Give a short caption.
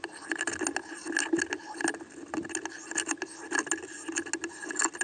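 Wooden strips clacking and scraping against each other and the benchtop as they are picked up, shuffled and laid down, giving a run of irregular sharp knocks.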